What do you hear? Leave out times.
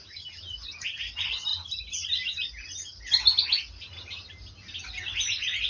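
Many small aviary songbirds chirping and twittering continuously.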